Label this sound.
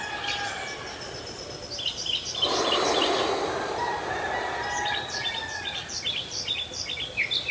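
bird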